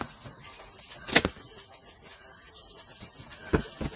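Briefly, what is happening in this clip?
Handling noise: knocks and taps of boxed action figures and hands on a desk.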